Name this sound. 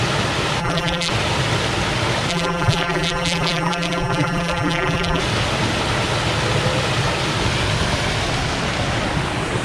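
waterfall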